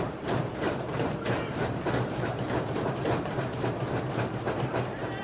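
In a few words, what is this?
knocks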